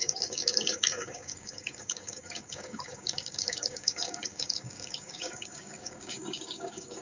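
Thin stream of water running from a tap and splashing onto a sink ledge, an irregular patter of small splashes and drips over a steady trickle.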